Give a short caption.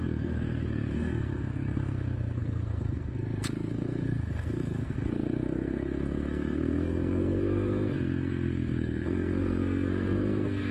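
A GPX FSE 250 E dual-sport dirt bike's 250 cc single-cylinder engine running under way, its revs rising and falling with the throttle.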